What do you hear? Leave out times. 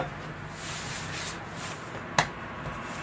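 Wooden rolling pin rolling out dough on a granite counter, with four short, sharp knocks at uneven intervals as the pin or hands bump the stone.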